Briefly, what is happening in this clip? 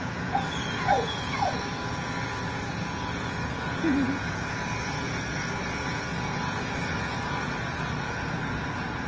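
Corded electric dog grooming clipper with a #7 blade running steadily as it shaves a shih tzu's back leg, a constant motor hum.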